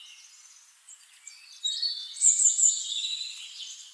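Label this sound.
bird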